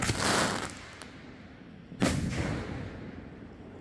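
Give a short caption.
Seven-inch Diesel firework canister shells launching and bursting overhead: a dozen or more sharp bangs, each trailing off in a long echo.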